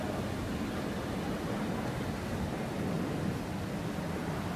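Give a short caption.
Steady rush of water falling from the rock waterfalls of a hotel swimming pool.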